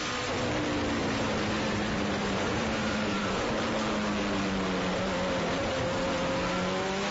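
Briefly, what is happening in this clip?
Rally car engine heard from inside the stripped, roll-caged cabin, running hard and loud. Its pitch climbs and drops again and again as the driver accelerates, shifts gear and lifts off for corners.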